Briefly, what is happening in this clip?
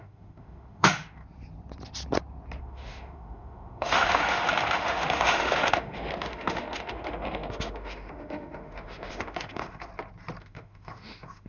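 A ball rolling and rattling around the plastic circular track of a cat scratcher toy.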